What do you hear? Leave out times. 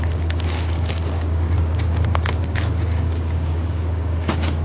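Fabric garments being handled and shifted, giving scattered crinkling rustles.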